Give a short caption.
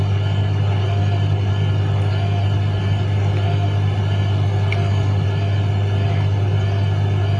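Zanussi front-loading washing machine's drum motor running with a steady low hum, turning the drum at low speed through a load choked with excess suds during the spin. The hum has a slight regular waver.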